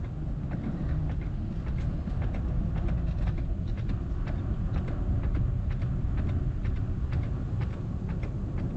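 Bicycle being ridden along the trail: a steady low rumble of wind on the microphone, with many small irregular clicks and rattles from the tyres and bike.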